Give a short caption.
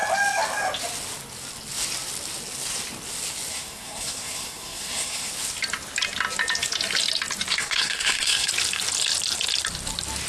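Breadcrumb-coated potato kebabs deep-frying in oil in a wok.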